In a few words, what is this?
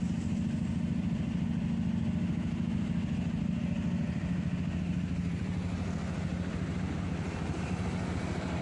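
vehicle engine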